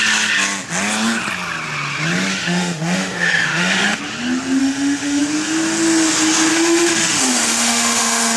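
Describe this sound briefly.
Competition car on a slalom course, its engine revving hard and dropping back again and again through gear changes and lifts, with tyres squealing and skidding on the tarmac through the turns.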